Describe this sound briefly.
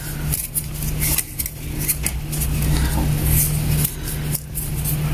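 Thin wire being fed by hand through a drilled hole in a car's firewall: scattered light clicks, ticks and short scrapes of wire against sheet metal, over a steady low hum.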